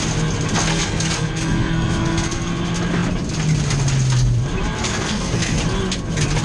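Ford Fiesta V1600 rally car's 1.6-litre engine running hard, heard from inside the cabin, its note dropping in pitch about halfway through. Gravel and stones knock and rattle against the car throughout.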